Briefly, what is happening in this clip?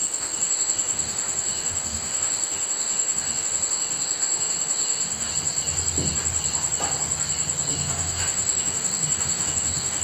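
Steady rain with a continuous high-pitched chorus of night insects over it, pulsing evenly, and a low rumble underneath.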